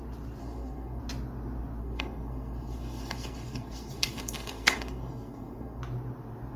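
A clear plastic blister pack being handled and turned over in the hand, its plastic crinkling and clicking now and then. Two sharp clicks, about four and five seconds in, are the loudest.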